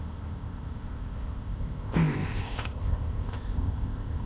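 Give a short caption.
Scrap being unloaded and handled: scraping, sliding and clanking.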